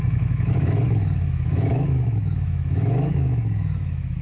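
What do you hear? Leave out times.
2016 Triumph Street Twin's 900 cc parallel-twin engine idling.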